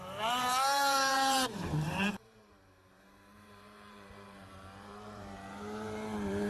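Snowmobile engine revving up and down repeatedly through deep powder for about two and a half seconds. After a cut about two seconds in, a Lynx snowmobile's engine runs at a steady pitch, growing gradually louder as it approaches.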